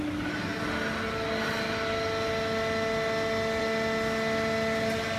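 100-ton hydraulic cardboard baler running, a steady machine hum overlaid by a whine of several held tones that settles in about half a second in.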